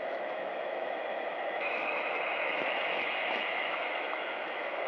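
Airbus A319's twin jet engines at takeoff thrust during the takeoff roll: a steady rushing noise that gets louder about one and a half seconds in as the jet comes closer.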